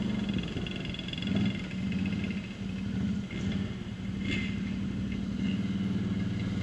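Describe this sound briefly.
Quad (ATV) engine running at low revs while being ridden slowly over rough gravel ground, its note shifting a few times with the throttle.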